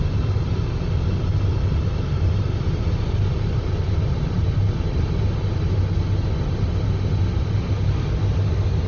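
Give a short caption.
Low, steady rumble of a parked car's idling engine and air conditioning, heard from inside the cabin.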